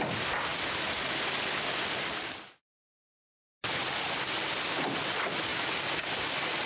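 Loud, steady rushing noise from an old film soundtrack, with a few faint knocks in it. It cuts off abruptly a little after two and a half seconds in, leaving a second of dead silence, then starts again.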